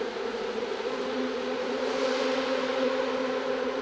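A steady mechanical buzzing hum with two held low tones and a hiss above them, swelling slightly about two seconds in.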